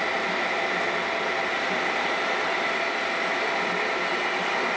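Steady whirring and rushing of the PKP Intercity electric locomotive EU07A-003 and its train, heard at close range from the vestibule right behind the locomotive, with a steady high whine over the noise.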